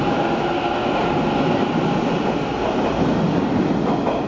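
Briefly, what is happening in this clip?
Hanshin 1000 series electric train running out of an underground station.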